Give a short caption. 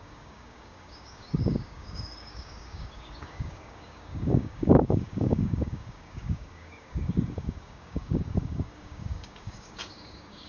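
Workshop handling noise: irregular clusters of soft, low knocks and bumps as hands work tweezers and loose ball bearings into the freshly greased bearing cup of a Campagnolo Athena rear hub.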